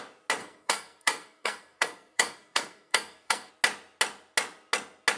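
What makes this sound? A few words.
hammer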